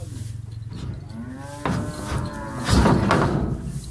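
A cow mooing once: one long call that starts a little over a second in, rises in pitch, and ends loudest and roughest near the three-second mark.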